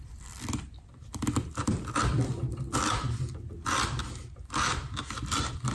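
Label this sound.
knife cutting rope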